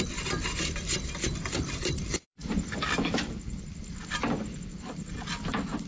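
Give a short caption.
Machete scraping and splitting thin bamboo strips: quick, repeated rasping strokes with clicks and a few sharper knocks.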